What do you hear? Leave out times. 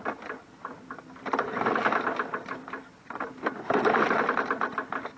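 MTD Yard Machines push mower's engine being cranked by its recoil pull cord again and again without firing.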